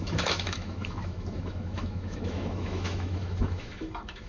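A metal muffin tray knocking once, sharply, against the oven rack as it is slid into the oven near the end. Before that there is a steady low hum that stops shortly before the knock, with a couple of light clicks near the start.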